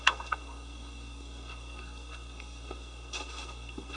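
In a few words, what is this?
eating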